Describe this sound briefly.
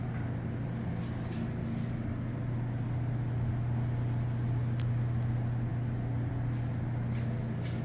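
Steady low hum in a small tiled bathroom, swelling and fading in loudness, with a few faint clicks over it.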